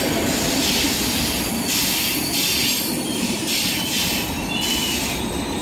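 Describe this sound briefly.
EU07A electric locomotive and its Intercity coaches rolling into the platform. The wheels clack over the rail joints and give short, high squeals as the train runs in to stop.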